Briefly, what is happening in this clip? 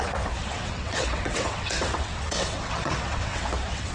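Spatula scraping and knocking against a metal wok as noodles and vegetables are tossed in a stir-fry, with a faint sizzle and a low hum underneath.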